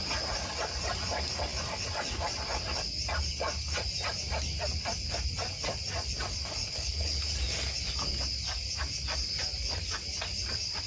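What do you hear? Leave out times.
Night insects trilling steadily in a high, continuous chorus, with a low hum beneath. A few small clicks of dishes and utensils.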